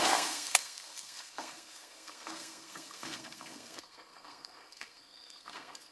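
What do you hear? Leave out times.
Bundle of cut leafy branches thrown down onto brush.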